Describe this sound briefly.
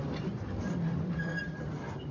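Taipingshan forest railway's small 'bong-bong' train running, with a low rumble and clicking from the wheels on the rails.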